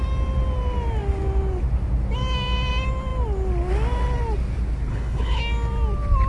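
Cats meowing: three long, drawn-out meows one after another, sliding and wavering in pitch. A steady low rumble runs underneath, and a brief thump comes near the end.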